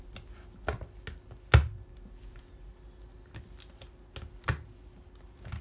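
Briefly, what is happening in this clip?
Plastic calculator clicking and cracking under the metal pins of Asics track spikes as the wearer shifts weight on it: irregular sharp clicks and snaps, a few much louder than the rest, as the spikes dig into and mark the plastic casing and keys.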